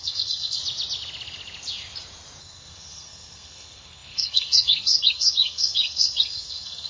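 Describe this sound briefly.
Jungle ambience: birds chirping in quick repeated calls.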